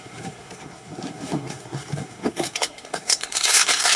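Foil wrapper of a baseball card pack crinkling as it is picked up and opened: faint rustling at first, then a loud burst of crinkling about three seconds in.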